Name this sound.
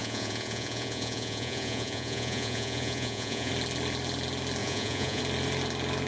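car engine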